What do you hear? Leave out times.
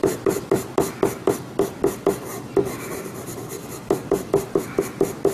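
Pencil scratching on drawing paper. First there are faint, irregular sketching strokes.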